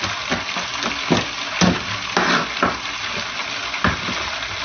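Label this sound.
frying food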